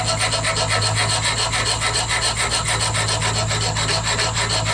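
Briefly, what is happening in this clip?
Round rat-tail file rasping back and forth in steady strokes, cutting a groove into a soft workpiece held in a vise.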